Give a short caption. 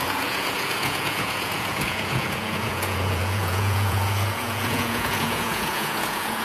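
HO-scale model diesel locomotives running on the layout track: a steady electric-motor whir and the rattle of wheels on rail, which swell and fade several times as the trains come closer and pass away.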